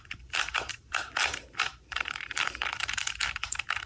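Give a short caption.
Plastic Rubik's Cube being turned quickly by hand: an irregular run of clicking layer turns.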